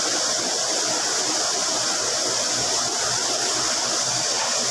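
Steady, loud machinery noise with a strong high hiss, running on without change.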